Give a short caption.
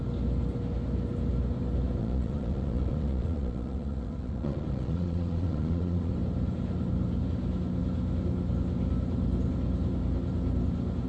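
Maytag washing machine running.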